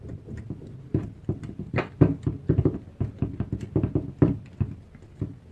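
Irregular light clicks and taps of a screwdriver and small metal parts being worked on an electric vacuum cleaner motor, a few sharper ones among them.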